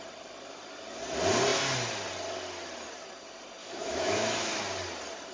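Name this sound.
car engine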